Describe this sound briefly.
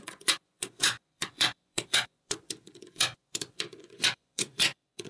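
Small neodymium magnet balls clicking sharply as strips and blocks of them are snapped onto a flat slab of balls.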